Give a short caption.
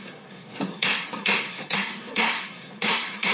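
Hand-tool work on parts in a car's engine bay. A faint, steady high whine comes first.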